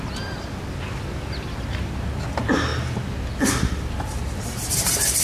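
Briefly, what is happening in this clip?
Birds chirping faintly.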